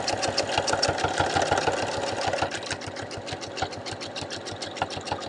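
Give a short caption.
Domestic sewing machine stitching fast and evenly in free-motion quilting, its needle and hopping foot going through the quilt layers.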